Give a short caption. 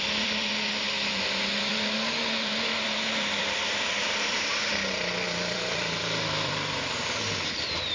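Super stock pulling tractor's turbocharged diesel engine revving up hard, with a high turbo whine rising in pitch alongside it, both holding at full power.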